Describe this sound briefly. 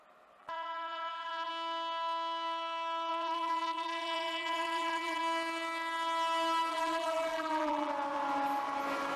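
Indian Railways express passenger train passing at high speed.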